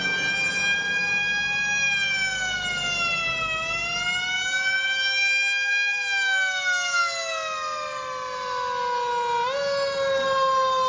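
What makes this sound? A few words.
siren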